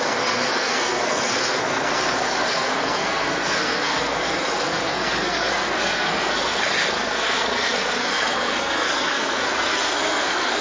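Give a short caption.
ADAC air-rescue helicopter flying in low overhead and coming in to land, its rotor and turbine sound loud and steady throughout.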